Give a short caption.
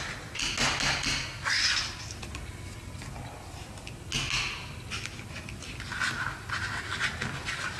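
Handling noise from plastic fashion dolls being moved by hand.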